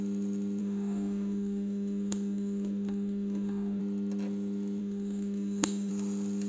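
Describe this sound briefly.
Microwave-oven-transformer spot welder humming steadily while energised.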